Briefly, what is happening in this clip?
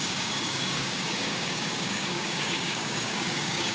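Twin-turboprop airliner's engine running on the ground: a steady rushing noise with a thin high whine, growing slowly louder as the plane is approached on foot.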